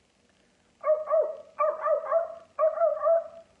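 A woman's voice imitating sea lion barks: three loud, high-pitched barking calls, each of two or three short syllables, starting about a second in.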